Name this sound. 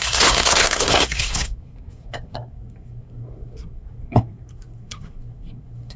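card sleeve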